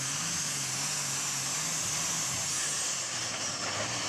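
A diesel pulling tractor's engine runs flat out under load as it drags a weight-transfer sled. The loud engine note wavers up and down over a steady high hiss and sags lower near the end.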